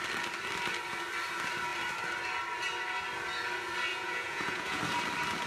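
Festival fireworks showering sparks, hissing steadily, with a high whistling held over the hiss.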